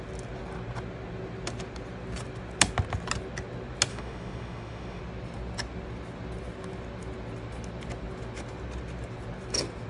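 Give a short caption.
Scattered small clicks and taps of a laptop's CPU heatsink being unscrewed, handled and lifted out: metal screws, heatsink plate and plastic parts.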